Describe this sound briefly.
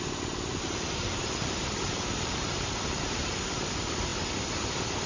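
Dried areca nut pulverizing machine, driven by an 8 HP diesel engine, running steadily and loudly while nuts are hand-fed into its hopper.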